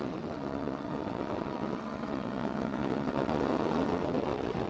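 Yamaha R15 V3's single-cylinder engine running under throttle while riding in traffic, getting louder toward the middle, with wind rushing over the helmet microphone.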